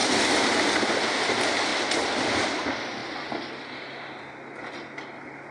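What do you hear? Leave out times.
Brick and timber debris crashing down as a Komatsu excavator pulls part of a building down.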